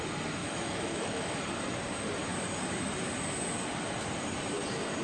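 Jet engines of a taxiing Airbus A380 heard from a distance: a steady, even rush with a thin high whine.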